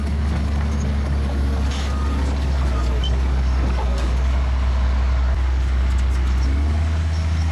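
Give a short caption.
Heavy dump truck's diesel engine running loud with a deep, steady drone while its tipper body is raised to unload dirt.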